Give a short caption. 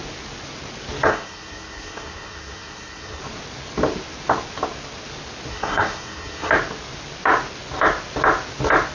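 Chef's knife dicing a potato on a wooden cutting board.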